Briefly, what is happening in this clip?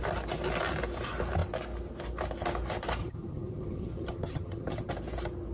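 Kitchen prep clatter: irregular light clicks and taps of utensils against dishes and containers, over a steady hum.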